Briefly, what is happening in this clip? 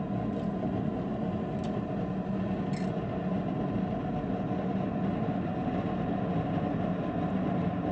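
Steady rumble of a pit melting furnace blasted by its electric air blower, the fire burning hard.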